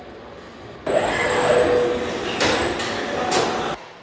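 Industrial robot arm fitting a windscreen with its pneumatic suction-cup gripper: a steady machine whine with hiss that starts suddenly about a second in, with two sharp knocks in the second half.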